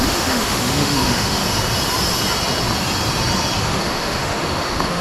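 Cicadas singing in the forest: a steady, high, even drone over a constant background wash.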